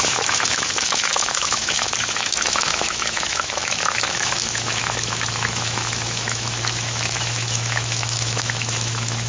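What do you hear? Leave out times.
Catfish deep-frying in hot oil in a cast-iron Dutch oven.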